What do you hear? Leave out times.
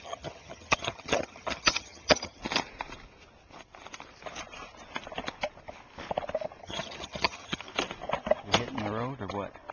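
Footsteps crunching irregularly on a forest floor of twigs, needles and patchy snow as people walk, with knocks from the handheld camera.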